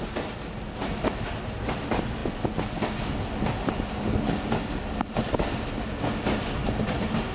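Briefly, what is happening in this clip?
Passenger train running steadily, heard from aboard: a continuous rumble of wheels on track with irregular clicks over the rail joints.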